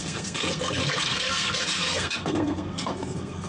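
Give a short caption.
Metal spatula stirring and scraping in an aluminium pot of watery spiced onion mixture, with scattered clinks against the pot.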